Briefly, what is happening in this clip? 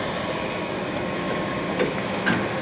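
Clausing Colchester 12VS variable-speed engine lathe running under power.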